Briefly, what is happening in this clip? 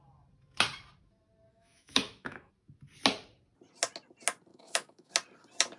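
Chef's knife cutting vegetables on a plastic cutting board. A few spaced knocks come first.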